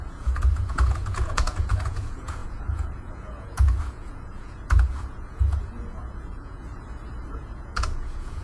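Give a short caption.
Typing on a computer keyboard.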